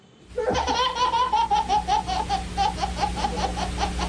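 A baby laughing hard: a fast, steady string of high-pitched belly laughs that starts about half a second in, after a brief silence.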